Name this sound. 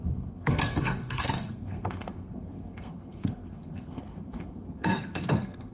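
kitchen utensils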